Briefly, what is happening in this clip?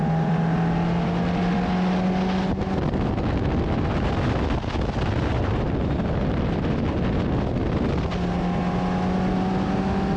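In-car sound of a 750 Formula racing car at speed: heavy wind noise over the open cockpit with the engine note underneath.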